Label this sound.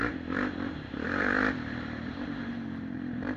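ATV engine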